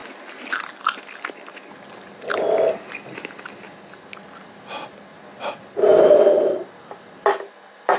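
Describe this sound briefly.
A man biting and chewing a sandwich.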